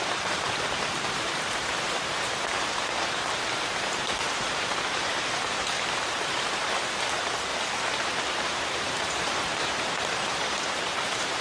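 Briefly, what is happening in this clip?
Light rain falling steadily in a garden: an even patter of drops, with single drops ticking out sharply now and then.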